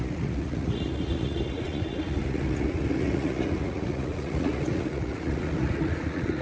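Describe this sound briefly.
Steady city road-traffic noise along a busy avenue, heard from a moving bicycle. Three brief high-pitched tones stand out.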